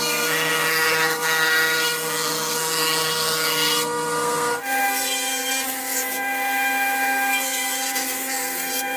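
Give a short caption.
Woodworking planing machines running and cutting pallet boards: a steady machine whine under the hiss of the cutterhead as boards are passed over a jointer.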